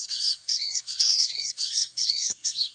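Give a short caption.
A bird-lure recording of kolibri ninja sunbird calls mixed with sogok ontong calls: rapid, busy, high-pitched chirping in dense runs broken by brief pauses.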